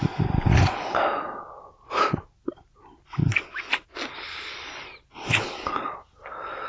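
A man's voice close to the microphone making breathy non-verbal sounds: a series of exhales and sighs, some with a low throaty rumble, and a few sharp mouth clicks.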